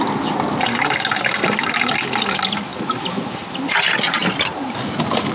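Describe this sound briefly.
Liquid pouring and dripping around aluminium camping pots and a camp stove.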